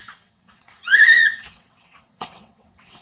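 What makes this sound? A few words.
baby monkey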